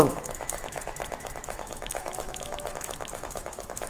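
Rapid, fairly even light clicking and rattling as two smartphones are handled and knocked together in the hands, after a man's voice stops just after the start.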